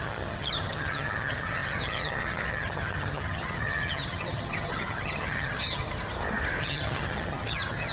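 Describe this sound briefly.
Crows cawing repeatedly among other bird calls, over a thin, steady high-pitched whine.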